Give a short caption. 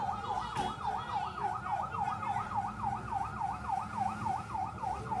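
Emergency vehicle siren wailing in a fast, continuous up-and-down yelp, with a low rumble of traffic and activity underneath.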